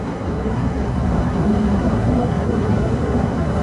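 Steady engine and road noise inside a pickup truck's cab cruising at highway speed, with a faint low hum running under it.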